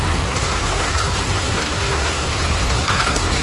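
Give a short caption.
Steady rain falling, with scattered sharper drops pattering close by.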